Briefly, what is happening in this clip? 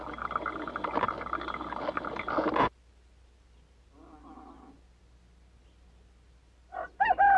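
Drip coffee maker gurgling and hissing as it brews, with small pops and clicks.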